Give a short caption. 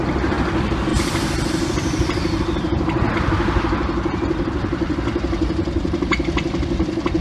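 A 1950s diesel shunting locomotive's engine running steadily with a low hum and small irregular ticks.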